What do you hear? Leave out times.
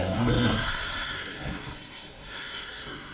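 Two huskies play-fighting.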